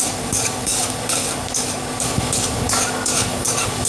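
Julienned ginger sizzling in hot oil in a stainless steel pan while metal tongs stir it, clacking and scraping against the pan about twice a second. The ginger is being fried until fragrant.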